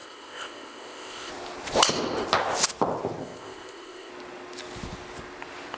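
Three sharp knocks or clacks in quick succession about two seconds in, then a faint steady hum.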